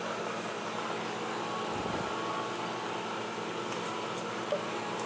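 A steady mechanical hum, like a fan running, with one faint click about four and a half seconds in.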